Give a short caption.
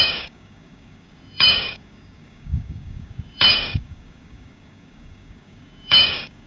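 Phone chat message notification chimes: about ten short, bright dings at uneven intervals, each fading quickly, each marking an incoming chat message.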